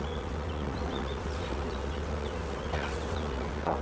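Honeybees buzzing on the comb: a steady hum of many bees, with a short click near the end.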